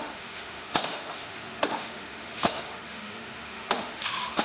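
Hammer striking metal: six sharp knocks, irregularly spaced about a second apart, at a steel frame being worked on.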